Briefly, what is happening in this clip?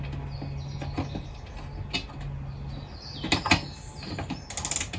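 Scattered sharp clicks and taps from hands fitting the badge onto the vinyl-wrapped bonnet cowl, over a steady low hum, with birds chirping faintly in the background.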